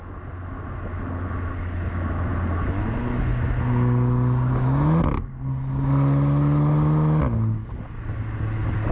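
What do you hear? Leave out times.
Exhaust of an Audi TT 8S 2.0 TFSI turbocharged four-cylinder, heard from the rear of the car while driving.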